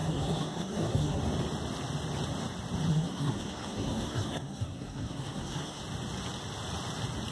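Heavy thunderstorm downpour: a steady rush of rain pouring onto the ground and roof, with low thunder rumbling about a second in and again around three seconds.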